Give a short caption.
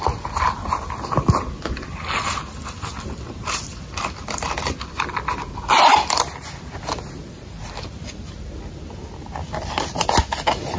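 Hard plastic makeup compacts being handled and clicked open.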